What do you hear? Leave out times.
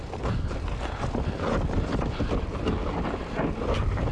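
Mountain bike descending a rocky dirt trail: steady rumbling wind on the camera microphone, with tyres crunching over dirt and stones and the bike clattering and rattling over the bumps.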